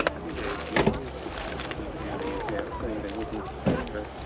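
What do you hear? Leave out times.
Background voices talking at an outdoor sale.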